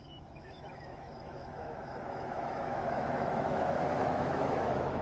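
Rushing noise that swells about two seconds in and stays loud, over a cricket chirping in a steady rhythm about three times a second.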